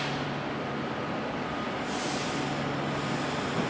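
Class 390 Pendolino electric train starting to pull away, with a steady low hum and two short hisses about two seconds apart.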